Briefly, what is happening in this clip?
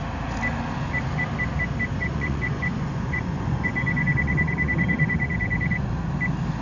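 Maruti Suzuki Baleno's engine running at low speed through a tight U-turn.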